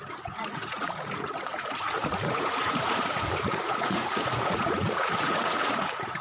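Small forest stream trickling and gurgling over rocks, growing louder about one and a half seconds in, with a thin steady high tone over it.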